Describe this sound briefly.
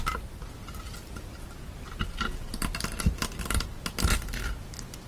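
Wet, sticky clicking and squelching as live octopus tentacles and their suckers are peeled off a plate and handled, in several short bouts with brief squeaks.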